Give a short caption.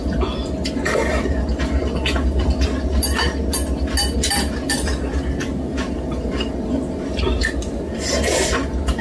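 Metal chopsticks clicking against ceramic bowls and a pot while two people eat black-bean-sauce noodles.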